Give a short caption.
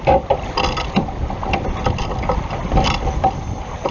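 Wind on the microphone and water rushing along the hull of a sailboat under way. Scattered sharp knocks and clicks of deck gear being handled stand out.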